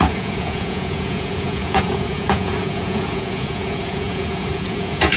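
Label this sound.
glass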